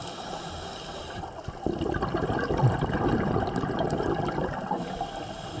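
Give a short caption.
Scuba diver breathing through a regulator underwater.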